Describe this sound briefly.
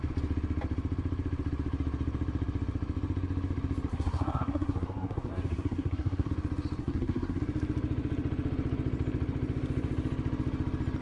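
A 125cc motorcycle engine running steadily at idle on its original exhaust, with an even pulsing beat, heard from the rider's seat.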